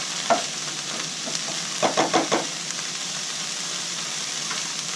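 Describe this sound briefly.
Food frying in a nonstick wok, with clicks of stirring.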